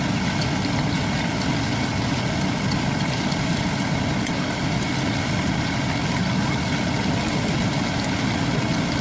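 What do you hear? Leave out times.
Sliced shallots deep-frying in a pot of oil at a vigorous boil, a steady bubbling sizzle.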